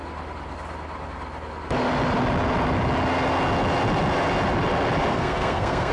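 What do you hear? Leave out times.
Steady low hum of the running howitzer inside its crew compartment.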